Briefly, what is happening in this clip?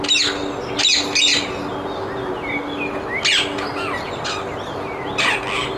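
Rose-ringed parakeet calling: short, shrill calls given in quick clusters.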